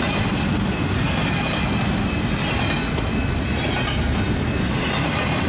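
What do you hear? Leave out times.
Double-stack intermodal freight train's container well cars rolling past at a grade crossing: a steady rumble with the clickety-clack of wheels over the rail joints.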